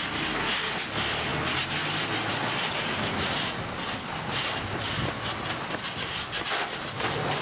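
Rotopress garbage truck running as it moves off, heard as a steady hissing rush of noise, with its engine note coming through more clearly near the end.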